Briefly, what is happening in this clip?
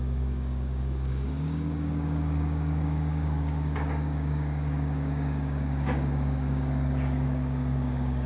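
Diesel engine of an Avant M635 compact articulated loader running steadily as the loader drives.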